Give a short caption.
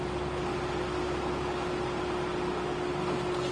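Off-road vehicle driving slowly along a sandy dirt trail, heard from inside.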